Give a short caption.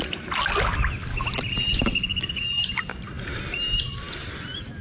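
Water splashing as a large mullet thrashes in shallow water while held by hand.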